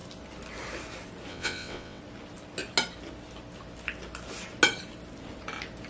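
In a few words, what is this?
cutlery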